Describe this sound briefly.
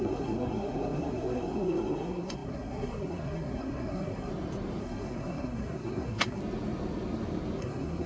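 Steady cabin noise of an Airbus A350-900 at cruise: a constant low rush of airflow and engine hum.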